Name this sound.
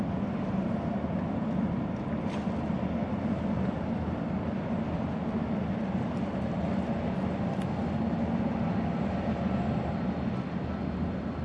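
hydrofoil ferry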